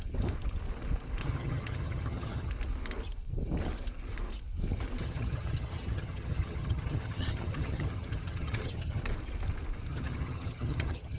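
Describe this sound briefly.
Wind buffeting the action-camera microphone as a Transition Sentinel full-suspension mountain bike rolls fast down rough dirt singletrack. Tyres run over the dirt and the bike rattles and clicks over small rocks and bumps.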